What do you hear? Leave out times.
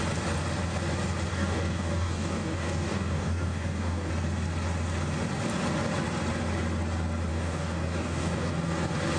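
A steady low engine hum.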